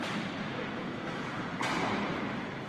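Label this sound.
hockey puck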